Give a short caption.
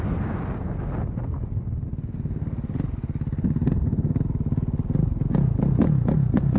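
Kawasaki KX450 dirt bike's single-cylinder four-stroke engine running hard under throttle while being ridden, its pitch rising and falling as the throttle is worked.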